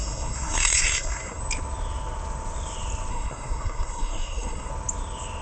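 Frogs calling in short, falling chirps about once a second over a low rumble. About half a second in, a loud hiss lasts half a second.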